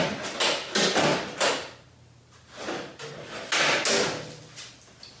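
Sharp clacks and knocks of hard plastic robot-vacuum wheel parts and hand tools being handled on a workbench: a quick run of them in the first two seconds, then two louder ones around four seconds in.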